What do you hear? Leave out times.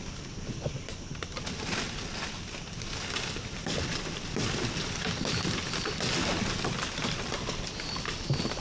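A tool striking repeatedly.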